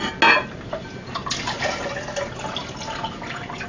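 Ceramic lid of a cat drinking fountain knocking once against its bowl, then water dripping and trickling off the lifted lid back into the bowl for a couple of seconds.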